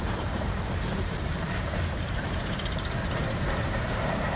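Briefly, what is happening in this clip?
Empty coal cars of a freight train rolling past with a steady rumble and clatter of wheels on rail.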